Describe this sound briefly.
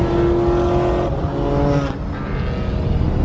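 Straight-piped Cadillac CTS-V V8 accelerating hard, heard from inside a car. The engine note climbs steeply in pitch and drops back at each shift.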